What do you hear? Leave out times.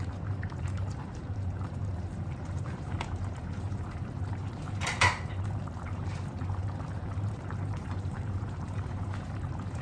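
Coconut-cream sauce with crabs and prawns simmering and bubbling in a pan, with a wooden spatula stirring and scraping through it in the first part.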